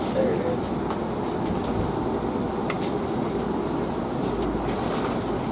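Steady low background noise with faint, indistinct voices and a few light clicks.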